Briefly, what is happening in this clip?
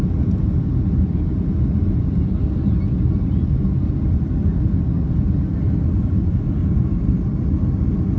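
Inside the cabin of a Boeing 767-300 taxiing: a steady low rumble of the jet engines at taxi power and the rolling airframe, with faint steady engine tones above it.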